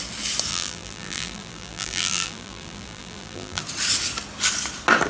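Small metal tea tins handled by hand: faint rustling and scraping of fingers on the tins as they are turned over, then a sharp tap about five seconds in.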